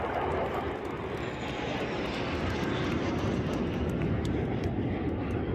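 Military jet aircraft flying a display pass overhead: a loud, steady jet noise with a faint falling whine about a second in.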